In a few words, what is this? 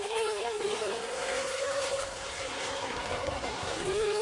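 race car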